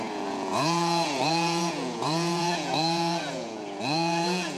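HPI Baja 5SC's small two-stroke petrol engine buzzing and revving up and down in quick throttle bursts, about seven times, as the RC truck accelerates and lets off.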